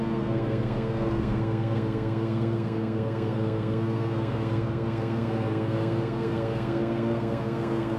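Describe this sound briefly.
Toro TimeCutter MyRide zero-turn mower engine running at a steady speed while its deck cuts through thick, tall field grass, holding its RPM without bogging down under the load.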